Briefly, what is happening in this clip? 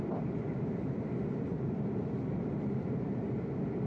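Steady running noise inside a Class 350 electric multiple unit travelling at speed: the low rumble of wheels rolling on the rails, with a few light clicks from the track.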